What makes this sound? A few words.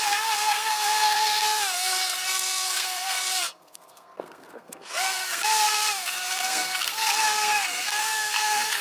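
lawn mower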